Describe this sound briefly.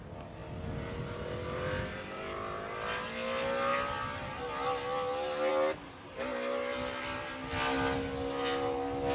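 BMW M3 E30 DTM race car's naturally aspirated four-cylinder engine accelerating hard, its pitch climbing.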